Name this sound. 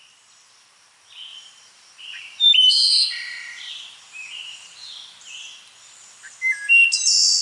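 bird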